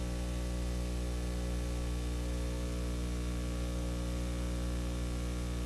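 Steady mains hum under an even hiss of static from a shortwave receiver being tuned through the 40-meter CW band, with no distinct Morse tone standing out.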